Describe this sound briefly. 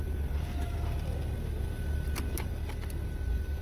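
Steady low rumble of a running car.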